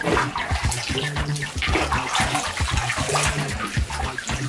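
Soapy bathwater sloshing and splashing as a soaked fursuit and a plush toy are moved and dunked in a bubble-filled bathtub, in many short irregular splashes.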